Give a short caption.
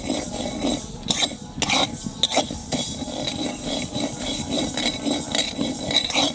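Mustard seeds being stirred and dry-roasted in a metal kadai, giving a continuous gritty rattle and scrape of seeds against the metal with scattered sharp ticks.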